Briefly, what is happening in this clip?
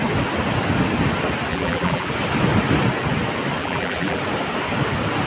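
Large waterfall plunging onto rocks: a loud, steady rush of falling water and spray, with gusts of wind buffeting the microphone.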